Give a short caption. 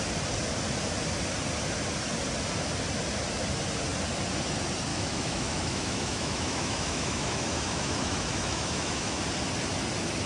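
Water rushing steadily out of a dam's open floodgates, a constant even rush.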